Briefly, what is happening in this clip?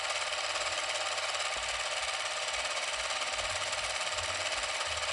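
Film projector running: a steady mechanical whirr with hiss and a faint flickering low rumble.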